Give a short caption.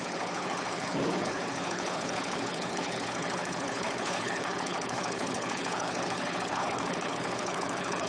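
Yitai high-speed cord knitting machine running steadily.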